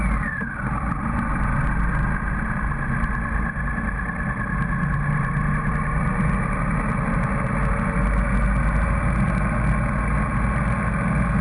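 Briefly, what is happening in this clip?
Motorcycle riding at motorway speed in a group of motorcycles, with its engine running under a loud, steady rumble of wind on the bike-mounted microphone. The engine note dips and rises a few times.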